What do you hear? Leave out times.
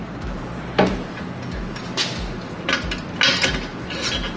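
A stainless steel catback exhaust section clinking and knocking against its fittings as it is lifted and worked into place under the car: a string of irregular metallic clanks.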